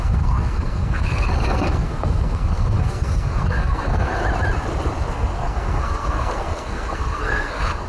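Wind buffeting the microphone in a heavy low rumble, over the faint whine of an RC rock crawler's electric motor and gears rising and falling as it crawls up the rock, with a brief knock about one and a half seconds in.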